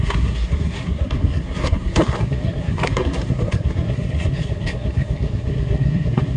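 A small engine running steadily, with a few light clicks and knocks over it.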